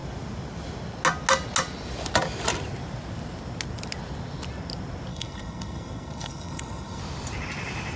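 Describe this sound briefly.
Sharp taps and clicks as an egg is handled and cracked over a frying pan on a camping gas stove.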